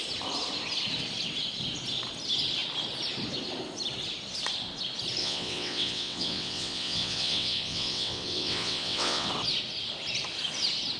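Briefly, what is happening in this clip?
Small birds chirping busily and without a break, a high-pitched chatter, over the hoofbeats of a horse trotting on sand.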